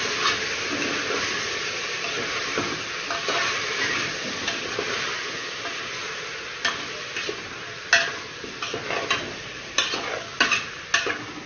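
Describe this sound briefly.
Food sizzling and frying in a pot on a gas stove, a steady hiss, while it is stirred.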